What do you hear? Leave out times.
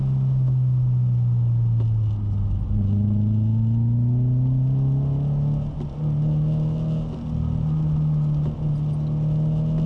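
BMW 323ti's 2.5-litre straight-six heard from inside the cabin, driven hard.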